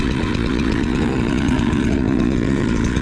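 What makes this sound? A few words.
chainsaw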